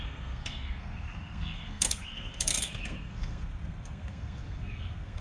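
Hand socket ratchet clicking in a few separate sharp strokes, a quick pair near the end, as a bolt on an oil catch can mount is worked. Faint bird chirps.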